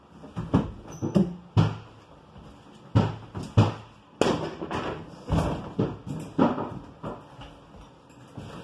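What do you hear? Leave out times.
Irregular knocks, scrapes and short crackling tears as old wall covering is pried and pulled away from a plaster wall.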